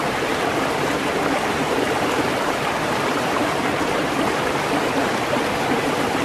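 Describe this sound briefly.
Steady rushing water that holds an even level, with no surge-and-retreat rhythm of separate waves.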